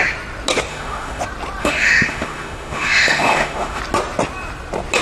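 Badminton rally: four sharp pops of rackets striking a shuttlecock, the loudest sounds, with a bird giving three short harsh calls between them.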